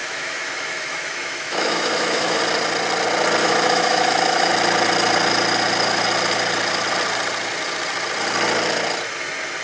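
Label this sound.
lathe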